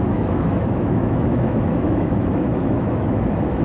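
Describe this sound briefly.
A freight train rolling steadily across a railway bridge: an even, unbroken noise of wagons running on the rails, with a few faint, brief high tones now and then.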